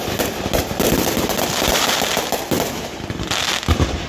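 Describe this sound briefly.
Firecrackers going off in rapid strings of sharp bangs and pops.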